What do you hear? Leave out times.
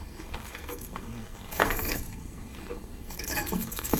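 A bunch of keys jangling faintly.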